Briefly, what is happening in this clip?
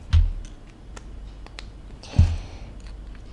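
Small plastic Lego Technic pieces clicking and rattling as they are handled and pressed together, with a few soft knocks.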